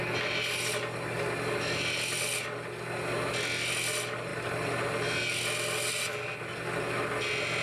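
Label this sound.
horizontal boring machine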